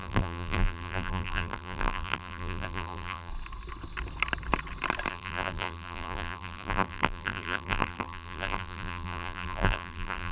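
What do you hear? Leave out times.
Motorcycle on the move: a steady low rumble and wind noise on the camera microphone, with frequent irregular crackling clicks.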